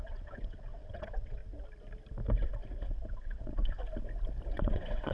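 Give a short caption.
Underwater sound through a submerged camera: a constant low rumble of moving water.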